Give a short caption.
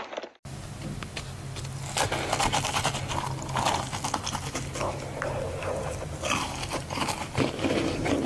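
Close-miked macarons being bitten and chewed, the crisp shells crunching in irregular bites.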